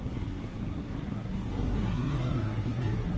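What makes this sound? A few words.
motorbike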